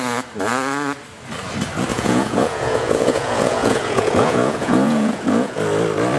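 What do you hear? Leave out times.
Enduro motorcycle engines revving hard, the pitch climbing and falling again and again with each burst of throttle as riders work through the dirt course.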